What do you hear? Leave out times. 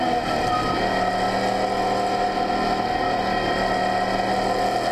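Race car engine heard on board at speed on a track, its pitch climbing under acceleration and dropping sharply several times as the driver lifts, brakes and shifts.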